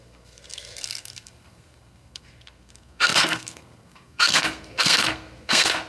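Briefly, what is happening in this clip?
Airsoft gun firing nine single shots in short groups of one to three.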